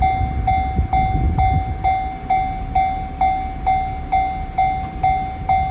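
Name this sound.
train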